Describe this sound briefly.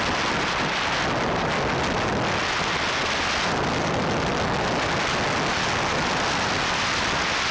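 Loud, steady wind rush over the microphone of a moving motorcycle, with the engine and tyre noise blended underneath.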